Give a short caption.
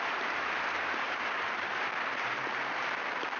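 Large audience applauding steadily for a long stretch.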